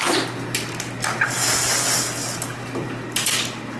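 Rustling of curtain fabric and handling noise as curtains are pushed aside: a sharp rustle right at the start, another stretch of rustling in the middle and a short one near the end, over a steady low hum.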